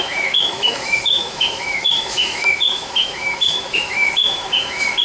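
Male Narcissus Flycatcher singing: a clear whistled two-note phrase, a high note followed by a lower one, repeated about once every three-quarters of a second and stopping about five seconds in.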